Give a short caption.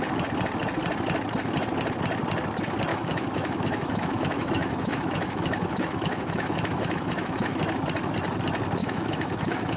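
Old stationary farm engine (hatsudoki) running steadily with an even, rapid firing beat.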